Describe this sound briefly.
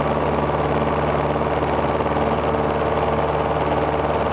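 Single-engine propeller airplane's piston engine running steadily at takeoff power through the takeoff roll and initial climb.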